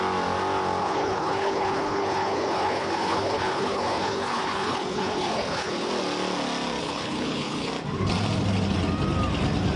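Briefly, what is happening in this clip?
Pro street pulling pickups running hard at high revs as they drag a weight-transfer sled.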